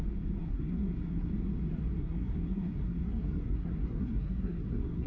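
Steady low rumble inside the cabin of a Boeing 737-8 taxiing after landing: engines at low power and wheels rolling on the taxiway, heard from a window seat over the wing.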